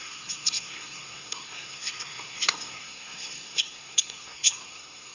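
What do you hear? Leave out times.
Tennis rally on a hard court: a string of sharp pops from the ball striking racket strings and bouncing on the court, irregularly spaced.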